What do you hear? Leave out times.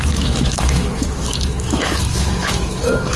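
A hand squeezing and turning fish pieces in a thick, wet marinade of yogurt, lemon juice and ground spices in a clay bowl: scattered soft squelches and clicks.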